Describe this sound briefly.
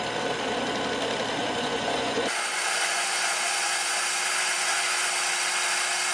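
Drill press running with its twist bit cutting through 5160 leaf-spring steel.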